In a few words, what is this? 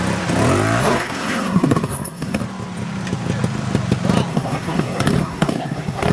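motorcycle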